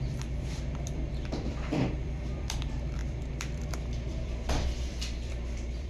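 Small clicks and rattles of a phone being fitted into a plastic tripod phone clamp, with two louder knocks about one and a half and four and a half seconds in, over a steady low hum.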